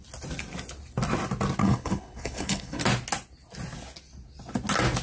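Scissor blade scraping along and slitting the packing tape on a cardboard box, with rustling and scraping of cardboard as the flaps are handled. Two sharp knocks come about three seconds in and near the end, the second the loudest.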